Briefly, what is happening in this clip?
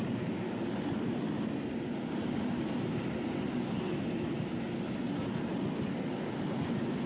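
Freight train passing close by.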